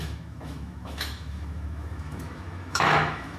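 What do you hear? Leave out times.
Fork and knife clinking and scraping on a plate while cutting food, with several sharp clinks.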